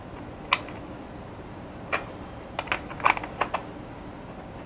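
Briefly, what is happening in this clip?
Irregular sharp clicks and taps of small parts being handled: a brass antenna connector, its nut and washer being fitted and adjusted in a hard plastic drone remote-controller shell.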